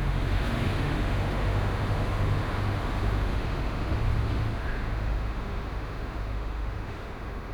新城新豐宮, Baoshan Township - Small village
In the square of the temple, Small village, Chicken cry, Dog sounds, Bird call, Traffic sound, Binaural recordings, Sony PCM D100+ Soundman OKM II